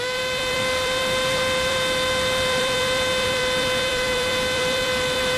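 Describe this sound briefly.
Brushless 2204 motor turning a Gemfan 6045 propeller on a small foam-board flying wing, heard from the wing's own onboard camera.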